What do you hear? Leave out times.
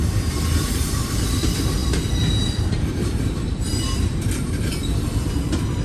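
Double-stack container freight train rolling past at close range: a steady low rumble of wheels on rail.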